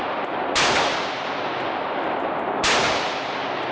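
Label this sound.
rifle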